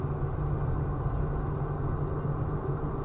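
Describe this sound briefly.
Steady engine drone and tyre noise inside a vehicle driving on a wet, rain-soaked road.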